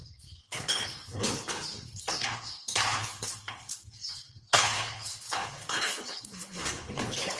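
Meat cleaver chopping a whole raw chicken on a wooden cutting board: a run of heavy, sharp chops, roughly one to two seconds apart.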